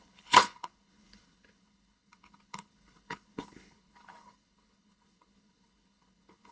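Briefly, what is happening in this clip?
Plastic stepper-motor cable connector being pulled off and pushed back onto the pin header of a stepper driver board, with wires handled around it: a string of small clicks and rattles.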